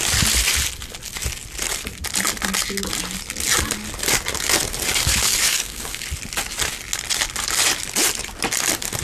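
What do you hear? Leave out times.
Wrappers of Topps Stadium Club baseball card packs crinkling as they are torn open and handled, in repeated bursts with a couple of quieter stretches.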